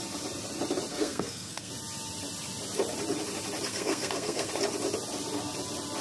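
Irregular scraping and rubbing with light knocks, and two short sharp clicks, about a second and a half and about two and a half seconds in.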